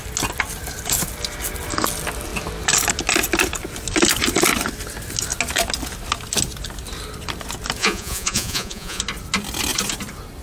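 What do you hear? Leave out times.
Socket ratchet and long extension clicking and clinking against metal as a new spark plug is given its final tightening in a Subaru EJ20 boxer engine.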